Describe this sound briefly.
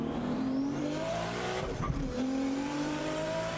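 Toyota Supra's engine under hard acceleration, heard from inside the cabin.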